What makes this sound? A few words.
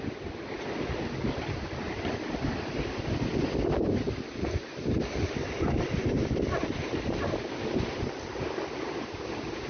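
wind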